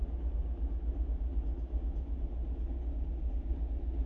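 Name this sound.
milling machine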